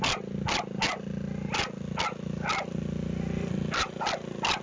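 A dog barking in quick repeated barks, about two a second with a short pause midway, over the steady idle of a GY6 scooter's four-stroke single-cylinder engine.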